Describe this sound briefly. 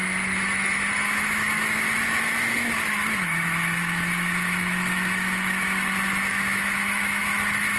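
Formula Sheane racing car's Rover 1800cc four-cylinder engine at race speed, heard onboard over steady wind noise.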